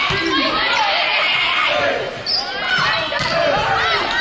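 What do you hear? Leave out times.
Volleyball rally in a gym: the ball being struck and bouncing, over constant crowd and player voices, echoing in the hall.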